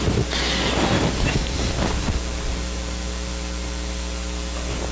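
Steady low electrical mains hum, with faint rustling and small knocks over the first two and a half seconds as a hand reaches across a wooden demonstration board.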